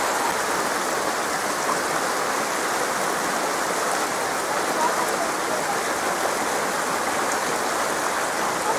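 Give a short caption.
Water rushing down a mountain stream, a steady, unbroken rush.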